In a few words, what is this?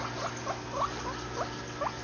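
guinea pig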